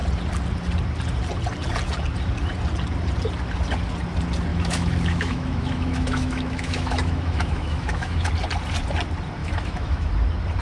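Steady rush of river water around concrete blocks over a low rumble, with a run of small splashes and clicks through the middle of the stretch as a hooked fish is brought to the surface at the water's edge.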